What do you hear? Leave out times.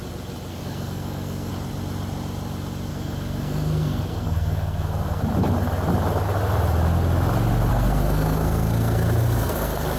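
Diesel engine of a Volvo 6x6 camper truck running as the truck drives on gravel, its pitch rising and falling with the throttle.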